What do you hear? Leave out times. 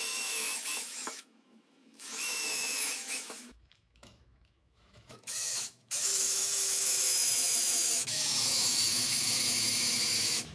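Power drill running in short bursts into a plywood corner joint, three runs with a whine.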